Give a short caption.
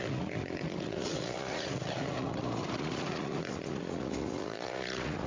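Several motocross bike engines idling and being revved, their pitches rising and falling again and again and overlapping.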